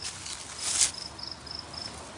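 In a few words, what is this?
insect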